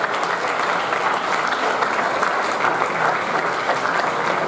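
Audience applauding steadily in an auditorium.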